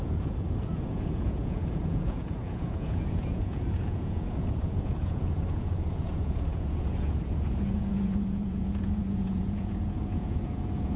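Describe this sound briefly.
Cabin noise inside a Boeing 777-300ER rolling out on the runway after touchdown, with its GE90 engines and ground spoilers deployed: a loud, steady low rumble of wheels, airflow and engines.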